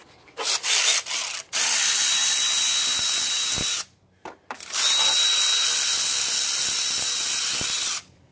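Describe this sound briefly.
Cordless power ratchet running in four long bursts with brief starts between, spinning out the 10 mm nuts that hold the engine shield, its motor giving a steady high whine.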